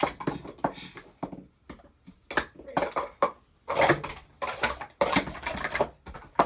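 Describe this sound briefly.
Plastic sport-stacking cups being stacked up and down at speed in a timed cycle run, a rapid clatter of cup rims knocking together and on the table mat in bursts.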